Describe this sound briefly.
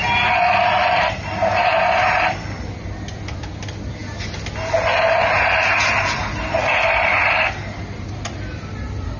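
Battery-operated remote-control toy dinosaur playing its recorded roar through a small built-in speaker, in short bursts.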